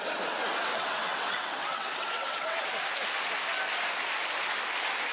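Studio audience applauding a joke, the clapping starting all at once and holding steady.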